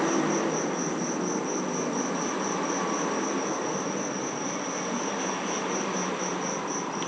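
Crickets chirping in a steady, high, evenly pulsed trill over a constant background hiss.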